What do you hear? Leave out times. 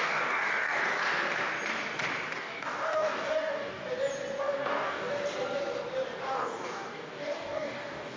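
Applause echoing in a large sports hall, coming in three long rounds that start suddenly, with a man's voice announcing between them.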